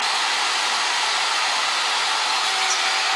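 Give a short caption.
Another workshop machine running steadily, a loud even whirring hiss that does not change, described as a little loud.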